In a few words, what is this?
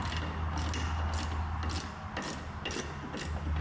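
ratchet wrench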